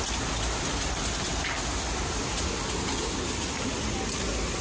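Steady rushing of a rocky stream, an even hiss with a few faint taps.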